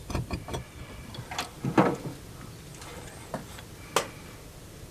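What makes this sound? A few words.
cordless drill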